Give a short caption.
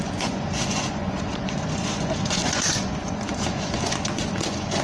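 Plastic bubble-wrap packaging being handled and rubbed by hand, crinkling and crackling irregularly.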